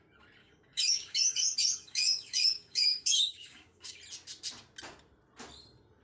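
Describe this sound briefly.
Rosy-faced lovebirds giving sharp, high-pitched squawking calls in scattered bursts.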